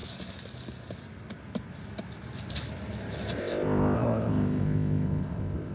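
Dry leaves and pine needles crackling and rustling under bare feet, in scattered sharp crackles. About three seconds in, a louder, deep rushing noise swells up, peaks and slowly eases off.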